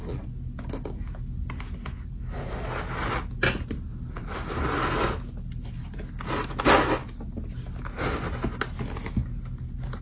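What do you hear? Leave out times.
Leather lace being pulled through the lacing holes of a Rawlings baseball glove's web, in a series of soft rasping strokes with small clicks, with the glove's leather rubbing under the hands as it is turned.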